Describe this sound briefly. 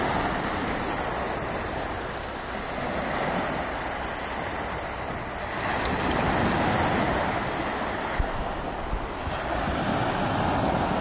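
Small sea waves breaking and washing up a sandy beach.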